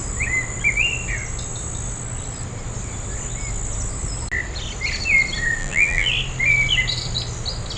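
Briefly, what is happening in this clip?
A steady high insect buzz runs throughout.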